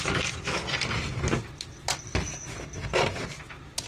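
Irregular light clicks, taps and small rattles of things being handled in and around a cat cage, with a brief faint high tone about two and a half seconds in.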